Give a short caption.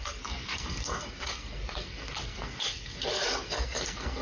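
Close-miked chewing of chicken wings, with many irregular wet clicks and smacks from the mouth and lips.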